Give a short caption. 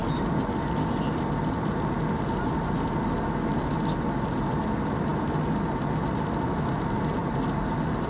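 Steady airliner cabin noise heard from a window seat: the even rush of the jet engines and the airflow over the fuselage, with a thin steady tone running through it.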